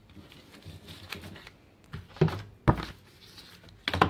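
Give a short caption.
Paper instruction sheets and a paper envelope rustling and crinkling as they are handled, with scattered light knocks and scrapes of cardboard packaging.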